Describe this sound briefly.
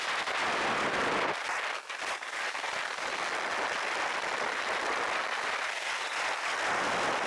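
Loud rush of tornado wind buffeting the chase vehicle.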